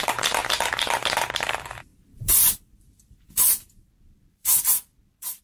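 Dense crackling clicks for about two seconds, then four short bursts of hissing, about a second apart; the first is the loudest.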